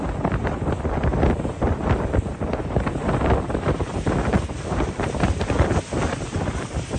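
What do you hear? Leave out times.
Wind buffeting the microphone of a small open motorboat under way, with a loud, gusting rush of air and water along the hull.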